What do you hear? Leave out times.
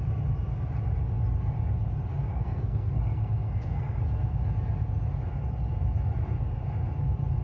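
Dubai Metro train running at speed on elevated track, heard from inside the car: a steady low rumble with a faint whine above it.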